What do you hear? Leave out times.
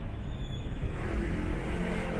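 Street traffic passing close by.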